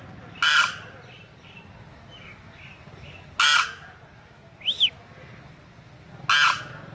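A caged crane giving loud, short honking calls, three of them about three seconds apart.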